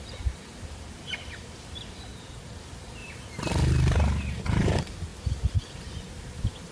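Wings of a large bird flapping as it flies close past: a loud flurry of wingbeats about three and a half seconds in, then a second, shorter flurry. A faint bird chirp comes about a second in.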